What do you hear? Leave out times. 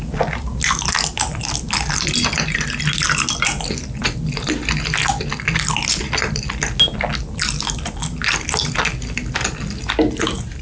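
A person chewing food close to the microphone: a steady run of wet mouth clicks and crunches throughout.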